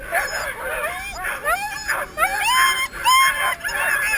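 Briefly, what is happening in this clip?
Several Siberian huskies calling over one another in high, wavering cries, with sharper, louder calls now and then. It is the excited clamour of sled dogs being harnessed for a run.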